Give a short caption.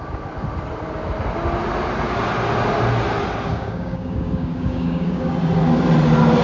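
ScotRail Class 170 Turbostar diesel multiple units passing at speed: wheels rushing on the rails over a steady diesel engine drone.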